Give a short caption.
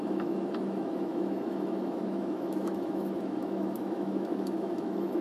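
Steady low machine hum with a rushing haze over it, and a few faint light clicks of metal as the brake caliper and its slider pins are handled.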